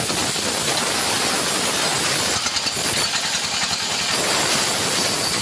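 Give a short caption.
Engine-driven sawmill band saw running steadily while a mahogany slab is pushed through the blade, giving a loud continuous mechanical noise with a steady high whine on top.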